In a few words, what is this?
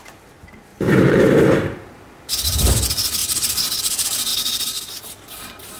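wire brush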